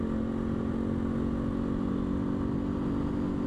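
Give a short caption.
Janus Phoenix 250's single-cylinder four-stroke engine pulling hard as the motorcycle accelerates.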